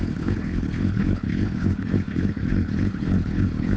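Suzuki GSX-R600 inline-four engine idling warm through a stainless end can. The idle is hunting: the engine note surges and dips unevenly instead of holding steady, which the owner is unsure is serious.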